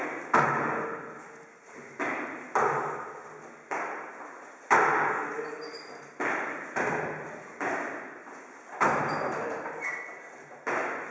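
Box jumps on a hollow wooden plyo box: feet land with a thud on the box and then on the floor, about one thud a second. Each thud rings out and dies away in the bare room.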